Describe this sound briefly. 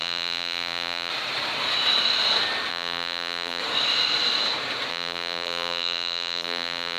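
Several model trains running on a layout: a steady whir of small electric motors and wheels on track.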